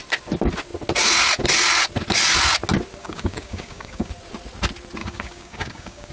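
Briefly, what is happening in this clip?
Hands working on the plastic housing of a corded impact drill as it is taken apart, with the motor not running.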